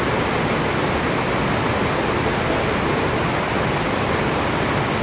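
Steady, loud rushing hiss that does not change and holds no distinct events.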